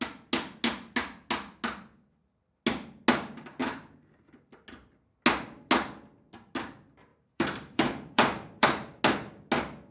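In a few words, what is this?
cutoff wheel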